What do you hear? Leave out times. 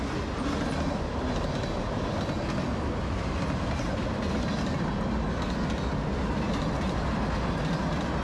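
CN freight train's covered hoppers and centerbeam flatcars rolling past at speed: loud, steady steel-wheel rumble on the rail with a continuous clickety-clack of wheels crossing rail joints.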